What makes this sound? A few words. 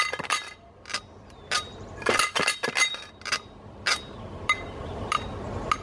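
tin can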